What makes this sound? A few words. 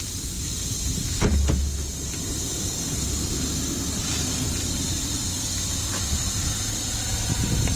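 nail gun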